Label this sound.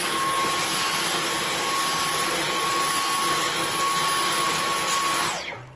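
vacuum cleaner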